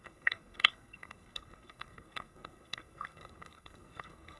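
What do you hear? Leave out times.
Water from a fountain jet rushing over an action camera's waterproof plastic housing, heard muffled through the case.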